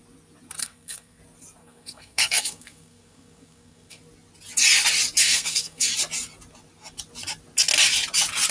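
Paper rustling and rubbing as a picture book is held up and its pages handled and turned, in short scattered bursts that grow longer and louder from about halfway through.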